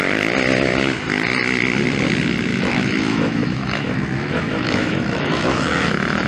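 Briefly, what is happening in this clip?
Motocross bike engines revving hard and falling back as riders pass one after another, the pitch climbing and dropping with each throttle change.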